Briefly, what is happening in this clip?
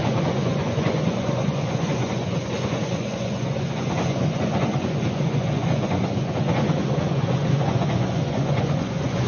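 Diesel-hauled Argo Dwipangga passenger train passing close by.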